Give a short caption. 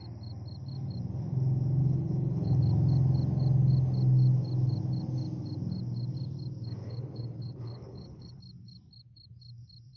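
An insect chirping steadily in a rapid, even, high trill.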